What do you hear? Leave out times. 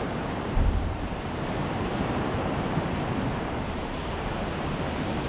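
Steady rain falling on wet paving and puddles, an even hiss, with a few brief low thumps on the microphone.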